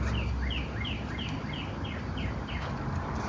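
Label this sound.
bird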